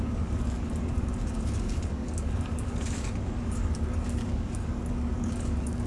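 Thin stream of water from a burette falling into a sink, splashing steadily with scattered small ticks of droplets, over a steady low hum.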